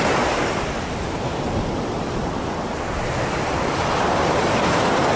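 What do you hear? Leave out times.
Ocean surf breaking on a sandy beach.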